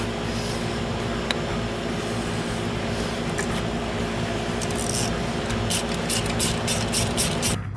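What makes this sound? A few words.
hand tools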